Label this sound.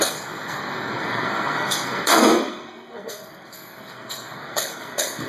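pistol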